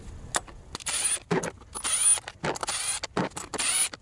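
Cordless Milwaukee Fuel power driver whirring in short bursts, about one a second, as it backs out the Torx bolts on the engine cover. The bursts begin about a second in, with clicks between them.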